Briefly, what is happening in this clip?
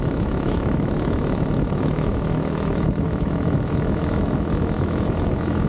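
Motorcycle engine running while riding through traffic, its pitch shifting gently up and down with throttle and speed, over a steady low rumble.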